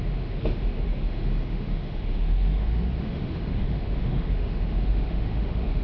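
Volvo S60R's turbocharged five-cylinder engine running at a steady pace with tyre noise on the dirt, heard from inside the cabin as a low, even rumble.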